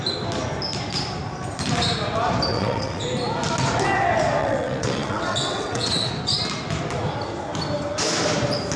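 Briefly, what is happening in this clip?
Basketballs being dribbled on a hardwood gym floor, repeated bounces echoing in a large hall, with short high squeaks from sneakers on the court.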